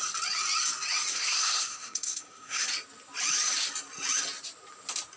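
Electric motor and gearbox of a children's ride-on toy motorcycle whirring in short spurts, starting and stopping several times.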